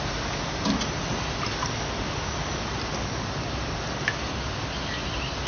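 A stainless-steel ladle stirs beef pieces through coconut milk in a stainless-steel pot, with quiet liquid sloshing and a few light clicks of the ladle against the pot.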